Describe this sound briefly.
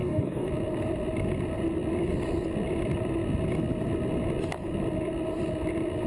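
Wind and road noise from a bicycle riding on asphalt, picked up by a bike-mounted camera: a loud, continuous rush with a steady hum running through it that wavers slightly in pitch.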